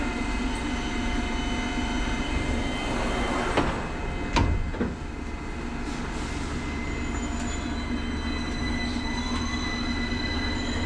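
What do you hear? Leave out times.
London Underground Victoria line train pulling away from a station.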